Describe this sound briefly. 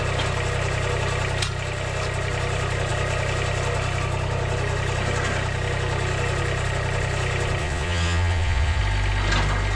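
Kubota compact tractor's diesel engine running at a steady idle while the front loader holds a snow plow.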